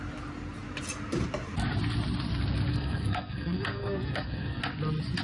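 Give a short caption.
Cleaver chopping fish on a block.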